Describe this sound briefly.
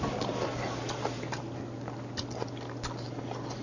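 Mouth sounds of a man chewing a bite of rolled omelette topped with sea urchin.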